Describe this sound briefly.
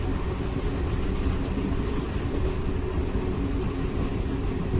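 Express passenger train running steadily: a continuous rumble with a steady low hum.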